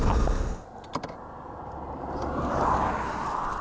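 Honda CRF motorcycle riding, its engine and wind noise loud for under a second, then cutting off abruptly to much quieter road ambience with a few light clicks and a swell of noise a few seconds in.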